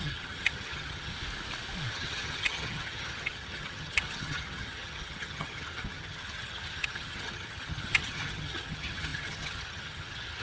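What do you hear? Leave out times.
River water rushing and gurgling around a kayak, with scattered sharp clicks and taps.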